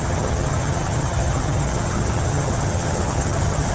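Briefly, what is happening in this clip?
Crickets chirping in a steady, high-pitched, fast-pulsing trill over a low steady rumble.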